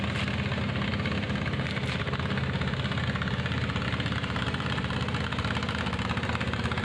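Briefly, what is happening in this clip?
Small boat engine running steadily at a constant speed, pushing a wooden river boat.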